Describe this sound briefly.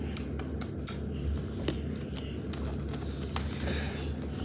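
A T-shirt and its tag being handled: fabric rustling and scattered small clicks.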